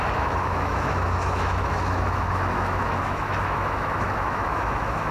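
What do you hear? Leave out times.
Steady outdoor background noise, an even rush with a fluctuating low rumble underneath, with a few faint ticks.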